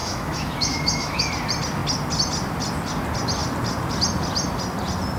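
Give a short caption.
Small birds chirping in the trees in quick, continuous runs, broken by short pauses.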